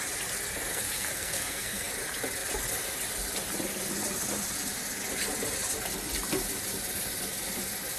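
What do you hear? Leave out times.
Kitchen sink faucet running steadily while fresh scallions are rinsed under the stream.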